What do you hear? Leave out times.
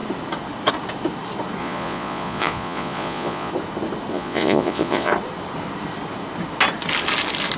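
Handling noises on a yacht's deck: a few sharp clicks and knocks.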